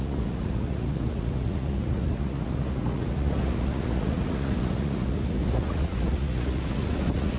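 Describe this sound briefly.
Steady roar of a waterfall and the churning white water below it.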